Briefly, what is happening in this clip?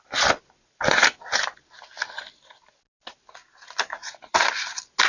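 Paper dollar bills rustling and crinkling as a stack of cash is thumbed through and handled, in a string of irregular short bursts.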